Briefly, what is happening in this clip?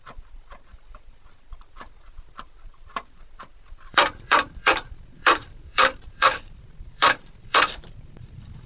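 Knife spine struck down a ferro rod, throwing sparks onto wood shavings on a shovel blade. Faint light ticks come first.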